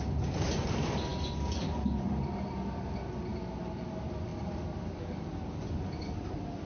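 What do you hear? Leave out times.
Inside a NABI 45C-LFW city bus under way.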